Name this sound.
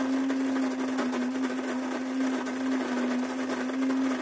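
coffee grinder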